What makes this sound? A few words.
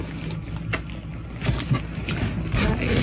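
cardboard box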